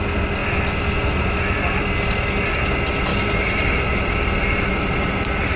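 Steady drone of a fishing vessel's engine, a constant hum under the rush of wind and a stormy sea. A single sharp click comes about five seconds in.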